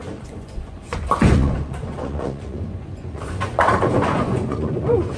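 A Storm Phaze 4 bowling ball is released onto the lane with a heavy thud about one and a half seconds in and rolls down the lane. It hits the pins about two and a half seconds later, and the pins clatter for over a second.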